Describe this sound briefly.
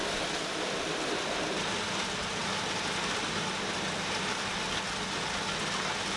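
Allis-Chalmers D-17 tractor engines idling steadily.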